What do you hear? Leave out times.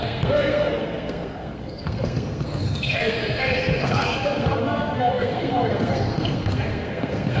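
Basketball game on a hardwood gym court: a ball bouncing, amid players' and spectators' voices around the hall.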